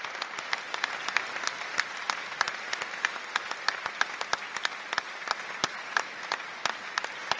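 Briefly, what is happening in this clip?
Theatre audience applauding steadily at a ballet curtain call, a dense sustained wash of clapping.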